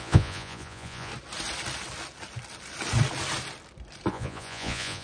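Plastic air-cushion packaging crinkling and rustling as it is handled and pulled out of a cardboard box, with a few dull knocks against the box.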